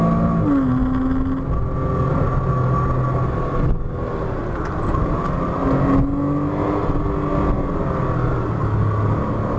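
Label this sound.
car engine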